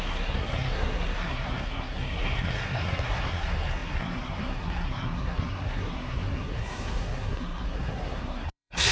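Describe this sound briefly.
Heavy diesel truck engine running with a steady low rumble.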